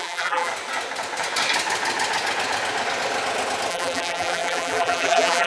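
Ford three-cylinder gasoline tractor engine running steadily just after being started, with an even pulsing beat, growing a little louder near the end.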